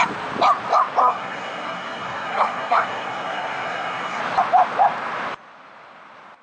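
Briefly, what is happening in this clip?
A dog barking in short clusters of barks over a steady background hiss.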